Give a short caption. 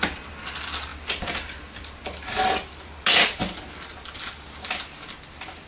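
Small parts and packaging of an engine gasket kit being handled and sorted by hand: rustling and light clicks.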